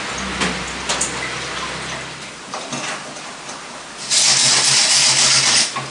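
A hand-held brass wire brush scrubbed rapidly back and forth over the rusty pushrod of a motorcycle rear brake master cylinder clamped in a vise, giving about a second and a half of fast scratchy strokes a little past the middle. Before it come quiet clicks of small metal parts being handled.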